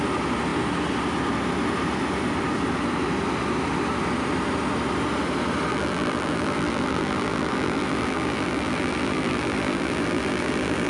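A workboat's engine running steadily under way, heard from its open deck: a constant, even drone with no change in pitch or level.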